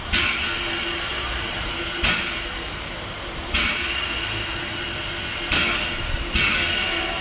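Standing ČSD class 310 steam tank locomotive letting off sharp hissing puffs of steam, five in all, coming irregularly every one to two seconds, each fading over about a second, over a steady low hum.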